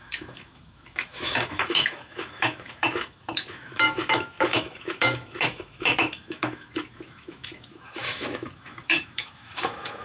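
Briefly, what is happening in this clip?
Wooden spoons and chopsticks clinking and scraping against ceramic bowls while eating.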